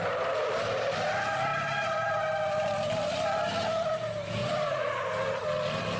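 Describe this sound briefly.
Mercedes-Benz race truck's rear tyres squealing loudly as they spin in a smoky burnout.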